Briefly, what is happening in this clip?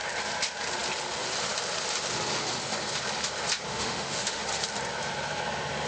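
Skid steer brush cutter's spinning blades chewing through brush and saplings, with wood cracking and splintering over the steady hum of the Bobcat T300 compact track loader's diesel engine and the mower's hydraulic drive.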